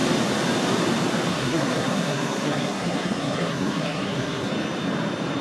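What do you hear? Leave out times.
Bombardier CITYFLO 650 rubber-tyred automated train pulling away along an elevated guideway. Its steady rushing running noise, with a faint high whine, slowly fades as it recedes.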